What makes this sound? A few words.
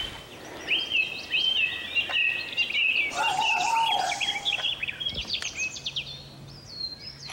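rain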